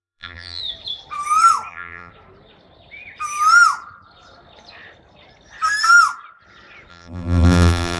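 A bird calling: three loud whistled phrases about two seconds apart, with fainter chirps between them. Near the end a rising whoosh swells up.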